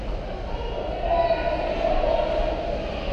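Ice hockey rink ambience during play: a steady low rumble through the arena with distant shouting voices that swell to their loudest about one and a half seconds in.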